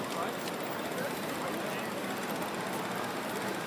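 Busy street ambience: many people talking at once, with traffic running underneath, steady throughout.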